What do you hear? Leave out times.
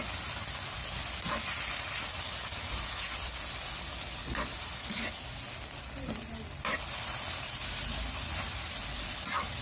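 Chicken and squid balls sizzling in a hot wok while a spatula stirs them, with a steady hiss and occasional sharp clicks of the spatula against the pan.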